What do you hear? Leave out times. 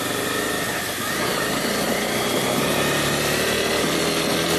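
Honda CB250R's single-cylinder engine pulling under load.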